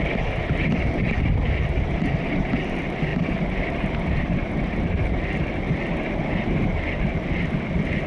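Wind buffeting the microphone in uneven gusts, with a steady high-pitched whine underneath.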